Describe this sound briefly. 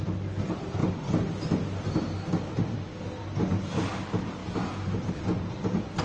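Washing fastness tester (launderometer) running a test: its motor-driven rotor turns sealed steel cups loaded with steel balls and wash liquor. The result is a steady low hum under a continuous clattering rattle.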